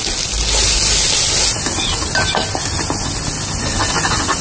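Prawns and onion-tomato masala sizzling in oil in an aluminium pot while a wooden spatula stirs them, with a few light knocks of the spatula against the pot. The sizzle grows stronger about a second in as the fresh spices and salt are worked in.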